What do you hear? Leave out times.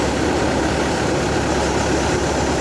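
Sailing yacht's inboard diesel engine running steadily at low revs as the boat motors slowly.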